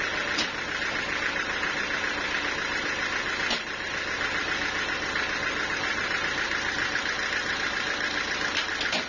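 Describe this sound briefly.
Band sawmill machinery running with a steady mechanical drone, with a few sharp knocks from the log clamps and the timber on the carriage.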